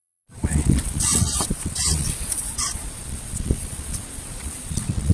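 Low wind rumble on a phone microphone, with three short hissing bursts about a second and a half, two and a quarter, and two and a half seconds in.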